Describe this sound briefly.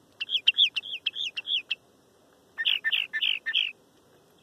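Mockingbird singing.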